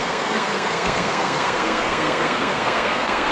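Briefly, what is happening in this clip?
Shallow mountain stream rushing steadily over stones, with a couple of brief faint ticks.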